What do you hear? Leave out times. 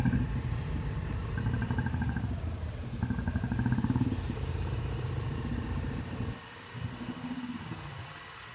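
A group of motorcycles, among them a single-cylinder Royal Enfield Bullet, riding with engines running and rising and falling in pitch.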